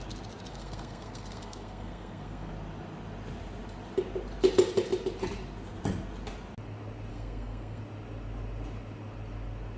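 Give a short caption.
Steady low machine hum of a kitchen.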